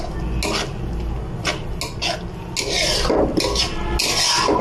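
A spatula scraping and clinking against a metal pan as a thick tomato and chicken mixture is stirred. The strokes are irregular and get louder in the second half.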